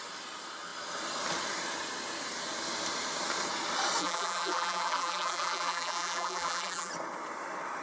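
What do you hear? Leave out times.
Vacuum cleaner running steadily with a whine, its hose nozzle sucking up debris off the floor of a cardboard box.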